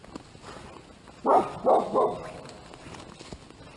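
A dog barking three times in quick succession about one and a half seconds in, over footsteps crunching in dry leaves.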